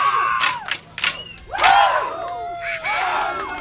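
Men's group yells during a Chuukese stick dance. There are several loud shouts that rise and fall in pitch: one at the start, one about two seconds in with a held note after it, and another about three seconds in. A few sharp clacks of the dancers' sticks fall between them.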